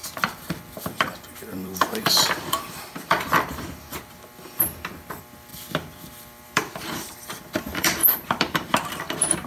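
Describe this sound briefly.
A wooden half-hull model being handled in a bench vise: scattered knocks and clicks of wood against the vise and bench.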